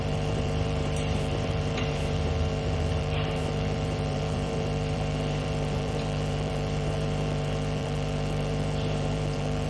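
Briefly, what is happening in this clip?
Steady electrical mains hum, a constant buzz made of several fixed tones.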